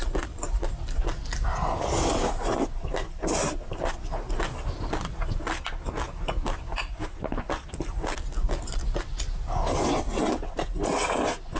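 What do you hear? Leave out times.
Close-miked chewing of a mouthful of mixed seeds.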